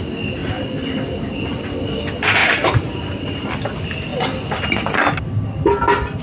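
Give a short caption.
Steady cricket chirping, with scattered sharp knocks and clinks of metal engine parts being handled as the engine is fitted into the motorcycle frame.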